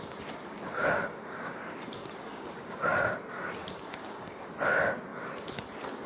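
A woman's short, sharp breaths during sit-ups, one with each rep, four of them about two seconds apart.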